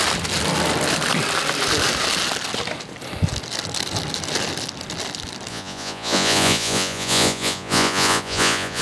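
Clear plastic wrapping crinkling and rustling as it is pulled off a large camera lens. The crackling thins out in the middle and picks up again for the last few seconds.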